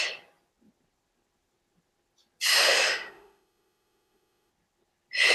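A woman breathing out hard through the mouth three times, about two and a half to three seconds apart, with the effort of a dumbbell exercise.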